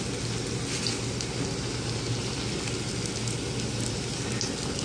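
Hot oil sizzling steadily as crumb-coated potato balls deep-fry in a pan, with a couple of faint ticks.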